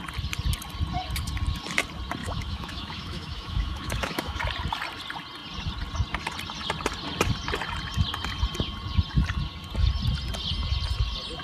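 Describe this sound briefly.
Fish splashing at the surface of a pond as they snatch bread dropped to them: many small irregular splashes over a faint steady high tone.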